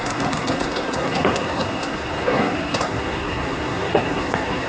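An engine idling with a steady hum and a faint continuous high tone, broken by sharp metallic clanks about 1.3 seconds in and twice near the end.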